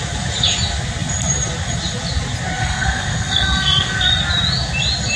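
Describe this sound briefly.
Small birds chirping in quick clusters of short, high notes throughout, over a steady low background rumble.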